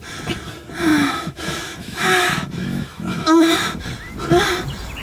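A person breathing hard in breathy gasps about once a second, several with a short voiced sound, the loudest about three and a half seconds in.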